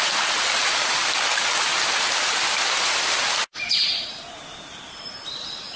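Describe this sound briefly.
Nature ambience in three sections that change abruptly.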